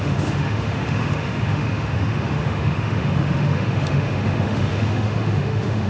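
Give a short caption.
Steady low rumble of vehicle and traffic noise, with a few faint clicks.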